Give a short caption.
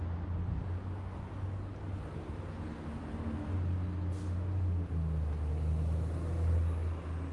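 City street traffic.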